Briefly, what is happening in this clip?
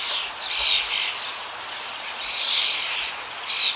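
Many small birds chirping and singing over a steady background hiss.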